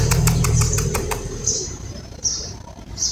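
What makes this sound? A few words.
bird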